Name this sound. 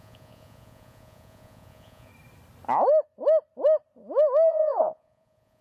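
owl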